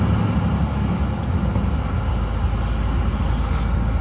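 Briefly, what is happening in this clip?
Truck engine running with a steady low rumble, heard from inside the cab.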